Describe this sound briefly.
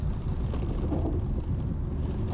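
Steady rush of wind on the microphone with the rattle of a bicycle ridden fast over rough ground, and many scattered clicks and knocks from the bike.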